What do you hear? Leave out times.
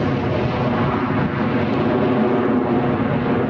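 Gloster Meteor's twin jet engines as the aircraft flies a display pass: continuous loud jet noise.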